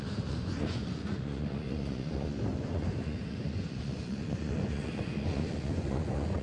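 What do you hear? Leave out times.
Double-stack intermodal freight train's well cars rolling past close: a loud, steady rumble and clatter of steel wheels on rail.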